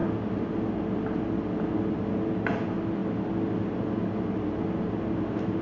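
A steady mechanical hum from kitchen machinery, with a low drone and a held tone, fills the room. Over it a kitchen knife taps faintly a few times on a plastic cutting board while slicing raw chicken breast, with one sharper click a little past two seconds in.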